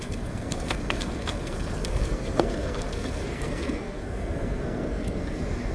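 A hooked fish splashing in shallow water as it is drawn in to the bank and lifted out. Scattered light splashes and clicks sit over a steady low rumble.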